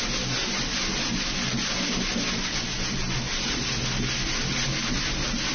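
Marker writing being wiped off a whiteboard with a bare palm: a faint, steady back-and-forth rubbing.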